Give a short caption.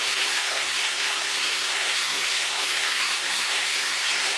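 Small waterfall splashing steadily into a rock pool.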